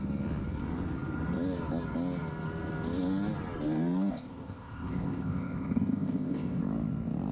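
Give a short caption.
Dirt bike engine being ridden hard, its pitch rising and falling with throttle and gear changes.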